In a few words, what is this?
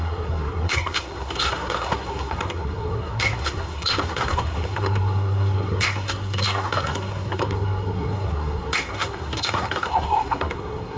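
slide projector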